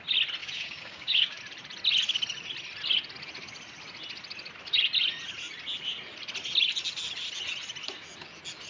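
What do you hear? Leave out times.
A crowd of budgerigars chattering and chirping, with many rapid overlapping high chirps.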